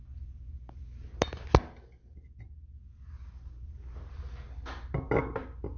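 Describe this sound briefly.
Porcelain toilet tank lid being handled and set down.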